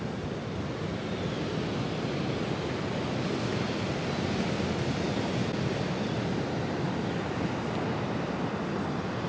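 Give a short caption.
Steady rush of ocean surf mixed with wind on the microphone.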